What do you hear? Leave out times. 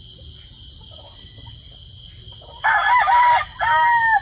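Gamecock roosters crowing.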